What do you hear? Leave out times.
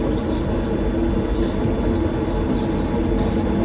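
BNSF intermodal freight train passing with a steady low rumble. A small bird chirps over and over above it.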